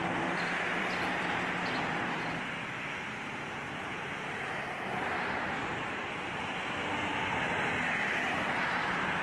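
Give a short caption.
Engine noise with a steady rushing sound that swells and eases several times.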